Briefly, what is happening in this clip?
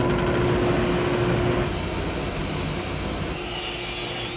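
Shop machine sanding wooden baseball bats.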